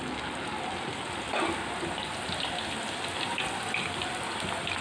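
A poori deep-frying in hot oil: a steady sizzle with scattered crackles that get busier near the end as the poori puffs up. One sharp knock about one and a half seconds in is the loudest sound.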